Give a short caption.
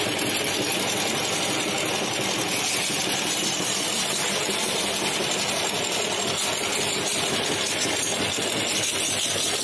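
Belt-driven meat grinder running steadily, grinding crunchy ring chips fed into its hopper.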